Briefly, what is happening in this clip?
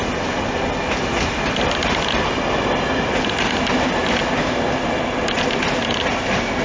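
Wheels of a slow-moving loco-hauled passenger train of Mark 3 coaches running over station pointwork: a steady rumble broken by clusters of sharp clicks as the bogies cross the joints and crossings, with a faint high wheel squeal.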